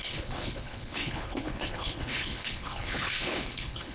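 Close-miked mouth sounds of eating spicy chicken feet and rice by hand: scattered lip smacks and chewing clicks, with a brief louder hiss-like noise about three seconds in. A steady high cricket trill runs underneath.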